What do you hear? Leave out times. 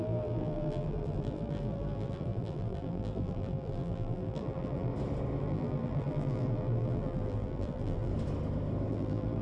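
Mercedes-Benz O 530 Citaro Facelift city bus driving in service, its diesel engine running under load. The engine note climbs and drops several times as the bus accelerates and changes gear.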